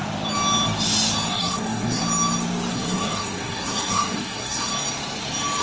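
A truck's reversing alarm beeping steadily, about two short beeps a second, over the low running of a truck engine that fades midway. A brief hiss comes about half a second in.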